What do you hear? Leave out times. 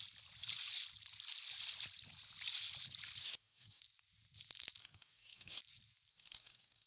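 Water sloshing and splashing as someone wades through shallow water.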